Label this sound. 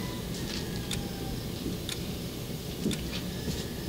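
ticking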